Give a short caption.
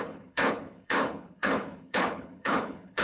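Hammer blows driving a roost bar into a tight fit.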